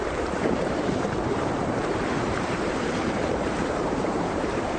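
Sea surf washing against a rocky shore: a steady, even rush of small waves.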